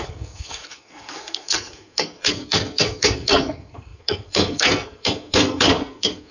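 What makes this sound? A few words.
hammer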